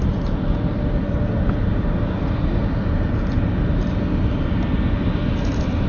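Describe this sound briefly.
Jet engines of a Boeing 777 freighter running at taxi power as the airliner rolls slowly toward the runway, a steady, even rumble with no change in pitch or level.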